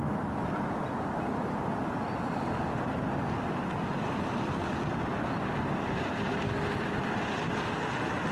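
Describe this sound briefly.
Wind rumbling on the microphone over a steady wash of surf.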